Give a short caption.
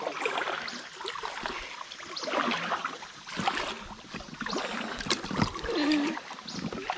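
Kayak paddle strokes dipping and splashing in the river, a repeated stroke-by-stroke swish of water.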